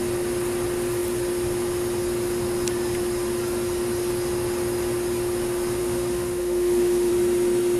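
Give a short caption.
Steady machine hum with one constant droning tone, over an even background noise.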